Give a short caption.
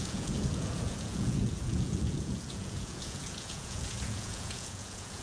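Heavy rain pouring steadily.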